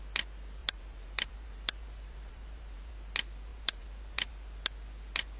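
Light sharp clicks at a regular two per second, some of them doubled, breaking off for about a second and a half after the first five and then resuming at the same pace.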